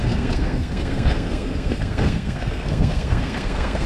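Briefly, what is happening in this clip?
Mountain bike rolling fast along a dirt trail, heard from a chin-mounted action camera: wind buffeting the microphone, with tyre rumble and scattered clicks and rattles from the bike.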